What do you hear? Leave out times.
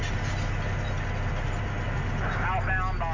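Heavy diesel dump truck engine idling steadily, heard from inside the cab.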